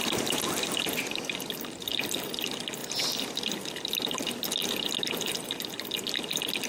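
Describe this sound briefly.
Water dripping: many small, irregular drops.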